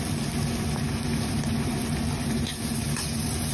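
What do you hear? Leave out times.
Battered prawns deep-frying in hot oil, the oil sizzling and bubbling steadily with scattered sharp pops and clicks, over a steady low hum.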